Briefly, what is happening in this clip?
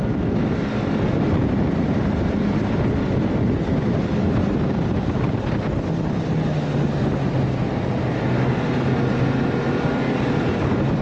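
Motor vehicle running along under way, its engine note drifting slightly up and down beneath heavy wind noise on the microphone.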